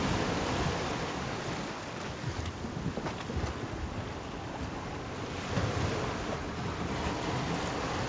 Whitby, UK - Rising tide ...
Incoming tide ... open lavaliers on t bar fastened to fishing landing net pole ...